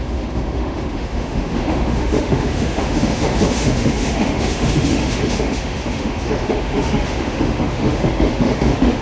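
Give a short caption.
Electric commuter train passing close by, its wheels clattering over the rail joints.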